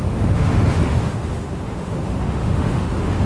Tall Grass Prairie - Wind blowing in the countryside during spring, Tall Grass Prairie, Oklahoma, USA
Wind blowing in a field in Tall Grass Prairie Reserve. Sound recorded by a MS setup Schoeps CCM41+CCM8 Sound Devices 788T recorder with CL8 MS is encoded in STEREO Left-Right recorded in may 2013 in Oklahoma, USA.